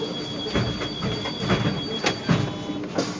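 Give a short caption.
SOR NB 12 City bus idling at a stop, heard from the driver's cab, with a steady hum throughout.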